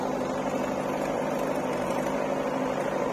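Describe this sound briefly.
Diesel engines of a backhoe loader and a tractor running steadily.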